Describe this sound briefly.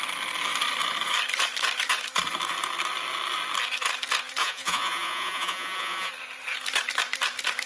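Gevi portable battery-powered blender running, its small motor whirring while frozen strawberries, oats and water are chopped, with constant rattling and clicking of frozen pieces against the plastic jar. There are a few brief dips in the sound.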